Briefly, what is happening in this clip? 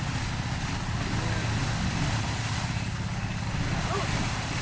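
Suzuki Twin Peaks ATV engine running steadily under load as the machine wades through deep muddy water, mixed with the sloshing and churning of water and mud thrown up by its tyres.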